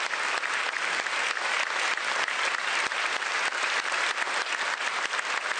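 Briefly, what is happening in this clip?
Large audience applauding: dense, steady clapping that keeps up without a break.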